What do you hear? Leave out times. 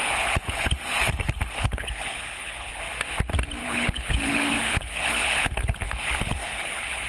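Dirt bike being ridden hard around a motocross track, its engine rising and falling under a constant rush of wind buffeting and jolts from the bumps on a bike-mounted camera's microphone.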